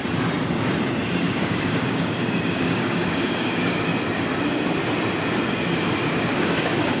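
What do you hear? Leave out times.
Florida East Coast Railway intermodal freight train's container and trailer cars rolling past close by: a loud, steady rumble and clatter of wheels on rail, with a high wheel squeal now and then.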